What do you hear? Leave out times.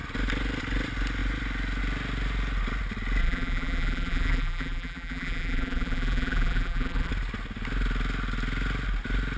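KTM 450 XC-F's single-cylinder four-stroke engine heard from the rider's helmet.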